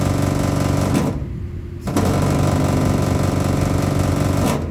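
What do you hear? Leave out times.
Compressor of a coin-free tyre inflation station running steadily while a van tyre is pumped up to 5 bar.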